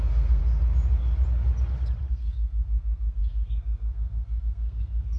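Tank cars of a freight train rolling past, a steady rushing noise that cuts off about one and a half seconds in. A low pulsing rumble follows, with birds chirping and one descending call near the end.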